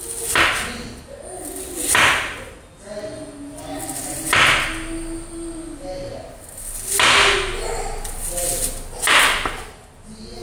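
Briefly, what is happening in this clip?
Kitchen knife slicing through fresh bamboo shoots onto a plastic cutting board.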